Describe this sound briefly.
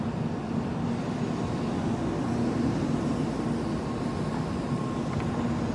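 N700 series Shinkansen train pulling out of the station and gathering speed past the platform, a steady rolling rush of wheels and running gear.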